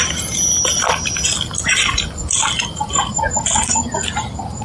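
Scattered light crunches and clicks of footsteps and movement on dry leaf litter and dirt, loudest just after the start and again about a second in.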